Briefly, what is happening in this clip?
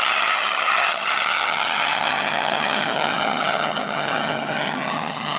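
Aermacchi MB-339PAN jet trainer flying close by, its Rolls-Royce Viper turbojet running loud and steady, with a whine that wavers up and down in pitch.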